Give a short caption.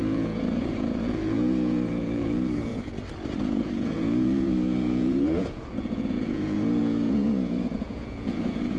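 Dirt bike engine running on a trail ride, revs rising and falling again and again as the rider opens and closes the throttle.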